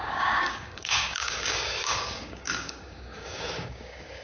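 Crisp fried panipuri (golgappa) shells cracking, a quick run of sharp crackles about a second in, as the hollow shells are poked open with the thumbs and handled.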